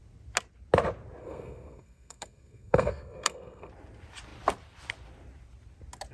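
A GR-1 Anvil coil gun being triggered without firing properly: about a dozen sharp, irregular clicks and knocks, the two loudest about one and three seconds in, as its solenoid trips. The fault was a blown fuse after a wrong power setting.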